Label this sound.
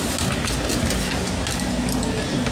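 laptop lid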